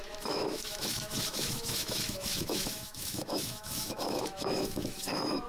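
Stone roller rubbed back and forth on a flat stone grinding slab, grinding curry leaves into a wet paste: repeated gritty scraping strokes, about two a second.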